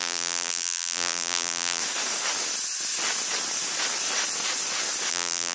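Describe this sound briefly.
Handheld angle grinder running steadily while a thin sliver of bone is ground against its spinning disc to shape a needle, giving a steady high hiss.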